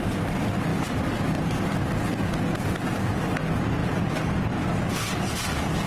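Steady low hum of running bakery machinery fills the room. Soft sounds of hands pressing and patting taftoon dough on a floured steel table come in now and then.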